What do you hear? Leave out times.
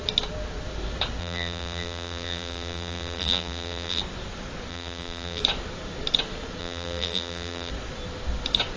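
Computer mouse clicks.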